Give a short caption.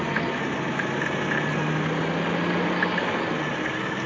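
Off-road Jeep's engine running under load as it crawls up a steep slope, engine speed rising and falling several times as the throttle is worked.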